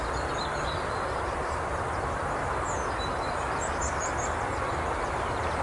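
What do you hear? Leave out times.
A steady low rumble of distant traffic under many short, high chirps of small songbirds.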